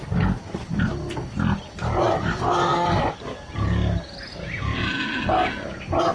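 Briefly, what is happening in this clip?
Dairy cow eating dry meal concentrate from a bowl with her muzzle in the feed, making irregular munching sounds in short bursts.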